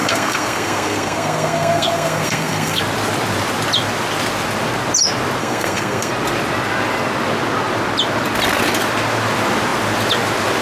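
Yellow-fronted canary mule giving short, high chirps a second or more apart, one louder and higher about five seconds in, with a brief flutter of wings about eight seconds in.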